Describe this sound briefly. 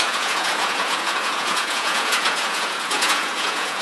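Steady rain pattering: a dense, even hiss of many small drop ticks.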